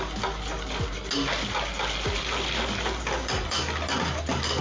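Wire balloon whisk beating hot milk into an egg-yolk, sugar and cornflour paste in an enamel bowl. The wires make quick, irregular clicks and scrapes against the bowl.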